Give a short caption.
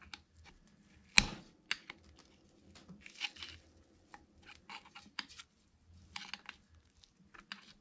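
Flat-blade screwdriver prying and scraping at the brass valve caps in an FMC John Bean R10 pump head, working them back and forth out of their O-ring seats. It makes a run of short metal scrapes and clicks.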